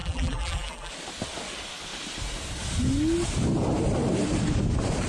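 Wind buffeting the camera microphone and the rush of skis sliding over snow during a downhill run. It gets louder about halfway through as speed picks up, just after a short rising tone.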